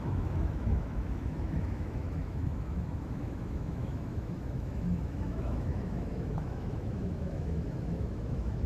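City street ambience: a steady low rumble of traffic, with faint voices in the background.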